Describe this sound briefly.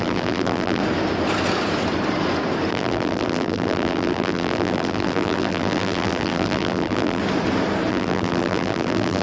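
Liebherr 954 long-front demolition excavator at work, its six-cylinder diesel engine running steadily under load with a constant, loud mechanical din.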